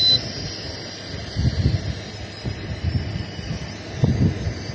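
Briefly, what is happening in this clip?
Toy quadcopter drone's propellers whirring, with wind gusting on the microphone in low rumbles.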